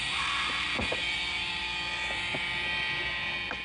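Skateboard wheels rolling over asphalt with a steady whir. A couple of light knocks about a second in, then the sharp pop of the tail striking the ground near the end as the skater pops a trick.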